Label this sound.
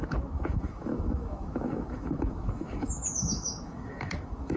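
screwdriver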